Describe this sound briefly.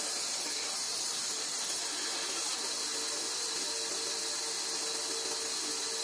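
Large band saw running without cutting, a steady hum with a constant tone and a strong hiss.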